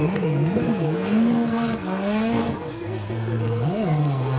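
Race car engine revving hard through a hairpin, its pitch rising and falling several times in quick succession as the throttle is worked and gears change. It settles to a steadier, lower note near the end, with one brief rise just before.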